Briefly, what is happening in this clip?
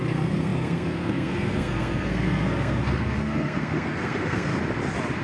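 Road vehicle on the move: a steady low engine hum under road and wind noise.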